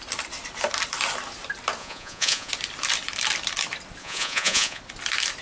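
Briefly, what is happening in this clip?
Clear plastic bag crinkling in irregular bursts as a cable sealed inside it is handled.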